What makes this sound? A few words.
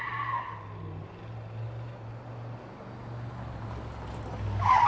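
RC car motor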